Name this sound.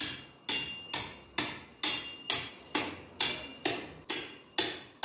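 butchering strikes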